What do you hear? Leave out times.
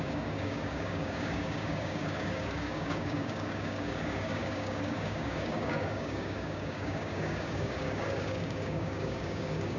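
Puffed-rice roasting machine running steadily: a motor hum under a dense, even crackle of rice grains popping and tumbling in the heated roaster.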